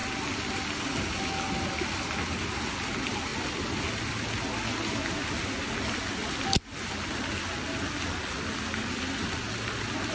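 A steady rushing hiss, broken about six and a half seconds in by a single sharp click as the Pro-Tech TR-5's Lerch spring-assisted blade snaps open and locks.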